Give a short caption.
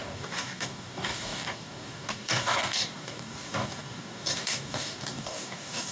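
Hands handling folded patterned paper and setting a Fiskars paper trimmer down on a cutting mat: a string of sharp clicks and taps with paper rustling between them.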